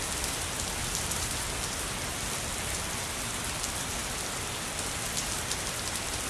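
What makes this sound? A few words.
rain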